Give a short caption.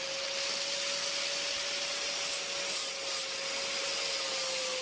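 Small electric rotary tool running with a steady, slightly wavering whine while its bit or sanding head grinds against wood, giving a continuous scratchy hiss. The pitch of the whine dips a little as the tool is pressed into the work.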